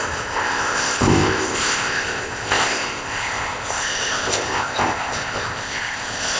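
Ice hockey skates scraping and carving on rink ice, a steady noisy rasp, with a dull thump about a second in and a few sharp stick-and-puck clacks.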